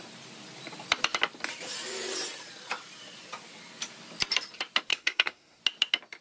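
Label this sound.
woodworking tools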